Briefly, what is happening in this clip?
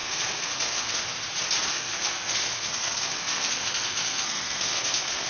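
Steady hiss, with a few light clicks of small carburetor parts being handled as a cover is fitted onto a Honda XR500 carburetor.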